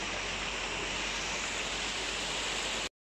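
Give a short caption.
Single-cylinder diesel engine of a two-wheel walking tractor running steadily as it pulls a loaded trailer.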